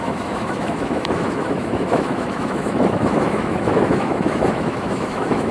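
Car driving slowly over a rutted dirt track: steady engine and tyre noise, with a sharp click about one and a half seconds in and several knocks and rattles in the second half as it rides over the ruts.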